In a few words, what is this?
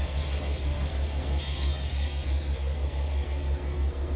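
diesel railcar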